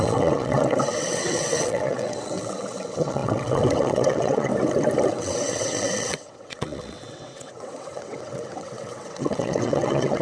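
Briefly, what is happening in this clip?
Scuba breathing heard underwater: a diver's regulator.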